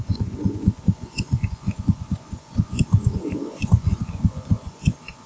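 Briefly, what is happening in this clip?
Computer keyboard keys tapped in quick succession while lines of code are indented.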